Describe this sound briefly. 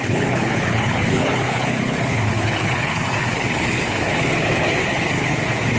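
Steady street noise with vehicle traffic running.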